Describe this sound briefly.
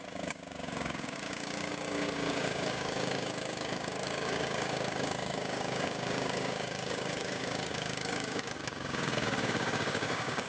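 Riding lawn mower's small single-cylinder engine running hard as the mower ploughs through deep mud and water, its pitch rising and falling as it revs and bogs under load.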